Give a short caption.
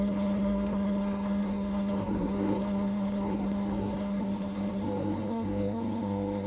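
Electric drive of a UWM WP 500 T welding positioner running as its table tilts: a steady electric hum made of several evenly spaced tones.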